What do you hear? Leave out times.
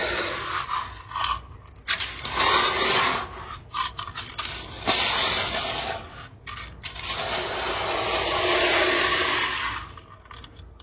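Vacuum hose crevice nozzle sucking bath salt and rice out of carpet.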